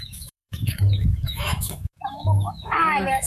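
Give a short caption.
Domestic chickens clucking.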